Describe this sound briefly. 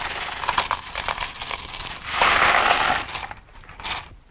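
Crinkling, crackling noise coming in several bursts.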